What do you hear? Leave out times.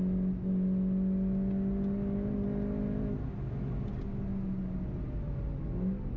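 VW Golf GTI TCR's turbocharged four-cylinder engine, heard from inside the cabin, pulling hard with its note climbing slowly and stepping down a few times as it changes gear.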